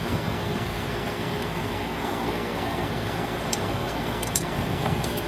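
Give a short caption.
A steady mechanical hum, with a few short, faint clicks scattered through it.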